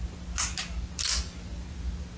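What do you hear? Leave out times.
A handful of faint, irregular clicks and crackles from chugging water out of a plastic water bottle.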